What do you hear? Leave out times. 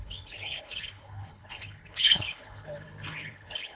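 Aviary birds, budgerigars among them, chirping and squawking.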